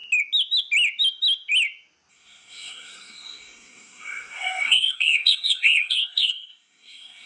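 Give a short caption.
Orange-headed thrush singing.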